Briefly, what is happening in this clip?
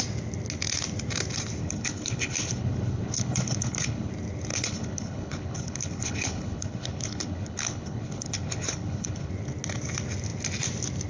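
Plastic drinking straws being handled and fitted together, making irregular small clicks, snips and scratchy rustles.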